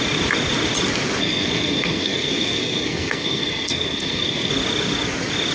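A cricket trilling steadily on one high note, breaking off briefly three times, with a handful of sharp clinks of a spoon against the cooking pot.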